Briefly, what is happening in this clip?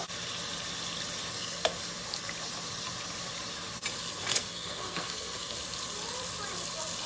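Kitchen faucet running steadily into the sink while dishes are rinsed and scrubbed, with a few light clinks of dishes and utensils.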